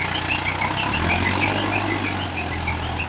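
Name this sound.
chirping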